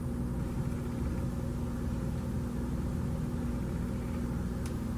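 Steady low background hum with a faint constant tone, the room's background noise; one faint click near the end.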